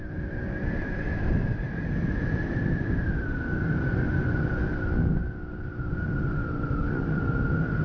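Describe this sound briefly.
Bajaj Pulsar NS200 single-cylinder engine running at road speed, heard from the handlebars with wind rushing over the microphone.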